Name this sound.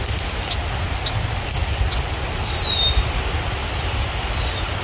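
bird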